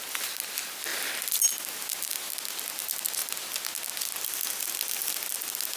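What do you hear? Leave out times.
Wood campfire crackling: dense, irregular sharp snaps with occasional louder pops.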